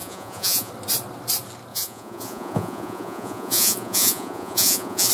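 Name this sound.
spray can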